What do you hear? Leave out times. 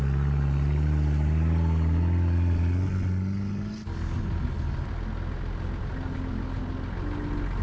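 A ute's engine driving through soft beach sand.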